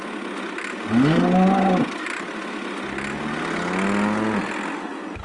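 A cow mooing twice: two long calls, each rising and then falling, over a steady engine-like noise.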